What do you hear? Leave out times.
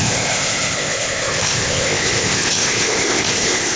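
Ground-fired fireworks, fountains and battery cakes, hissing steadily as they burn.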